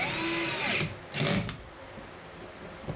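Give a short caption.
Cordless drill-driver driving #10-24 machine screws into threaded inserts in several short trigger bursts, the motor's pitch rising and falling with each run, with small clicks and handling noises between.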